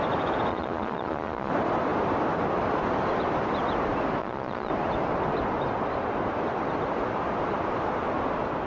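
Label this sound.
wind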